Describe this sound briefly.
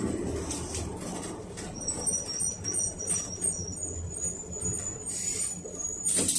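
PAZ 32054 bus's ZMZ-5234 V8 engine running on LPG with a steady low hum that dies away as the bus slows to a stop.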